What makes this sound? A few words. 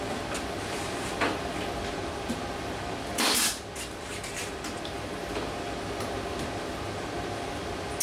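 air blow gun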